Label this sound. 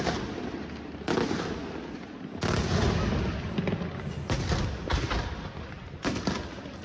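fireworks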